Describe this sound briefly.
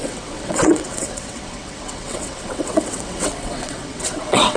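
Handling noise from the camera being moved about: rustling and scattered light knocks.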